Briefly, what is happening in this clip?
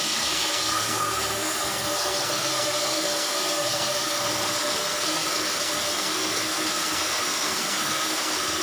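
Electric drum-type drain-cleaning machine running steadily, its motor turning the spiral cable down a blocked bathroom floor drain.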